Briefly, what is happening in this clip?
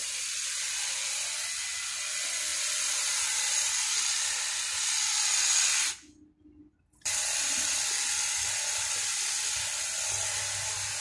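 Makita hedge trimmer running steadily, its reciprocating blades whirring as they cut through a leafy shrub.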